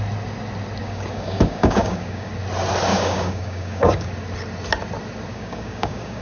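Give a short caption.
Handling noises around a plastic gallon milk jug.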